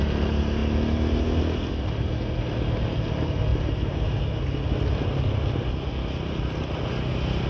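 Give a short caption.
Motorcycle engine running under way, its pitch climbing and dropping several times as the rider opens and closes the throttle.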